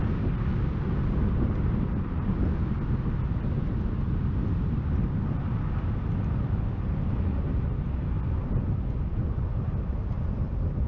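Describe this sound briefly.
Steady rumble of wind buffeting the camera microphone, with tyre noise on asphalt, from a YUME X7 electric scooter riding along at speed.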